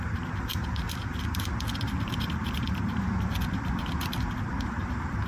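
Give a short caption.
A thin metal pick scratching at the copper contacts of a car's switch, a scatter of light, irregular ticks and scrapes over a steady low background rumble. The contacts carry a blackened spot from poor contact, and the scraping cleans it off.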